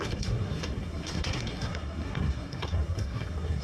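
Footsteps crunching on gravel, irregular sharp crunches over a low rumble of wind on the microphone.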